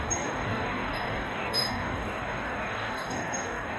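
Homemade hanging tube wind chime swaying, its thin tubes striking one another in a few scattered, high tinkling notes, the clearest just under two seconds in and a cluster near the end. A steady hiss of background room noise lies underneath.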